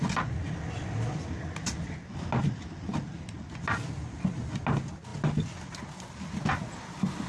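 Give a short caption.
Irregular sharp clicks and taps from hands working thread around a wooden cricket bat's handle.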